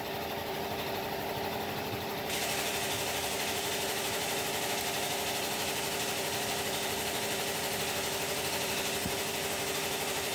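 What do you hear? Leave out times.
A motor runs steadily with a hum.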